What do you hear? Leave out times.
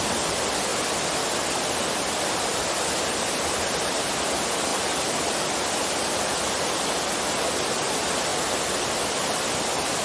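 A waterfall and the mountain stream below it rushing over rocks, a steady, unbroken rush of white water.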